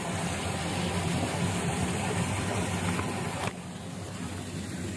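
A steady low mechanical hum under a hiss. The hiss drops off suddenly about two thirds of the way through.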